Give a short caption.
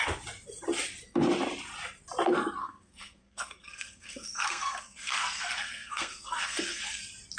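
A person eating close to the microphone: wet chewing and mouth sounds in irregular bursts, with a plastic fork working in a foam takeout container.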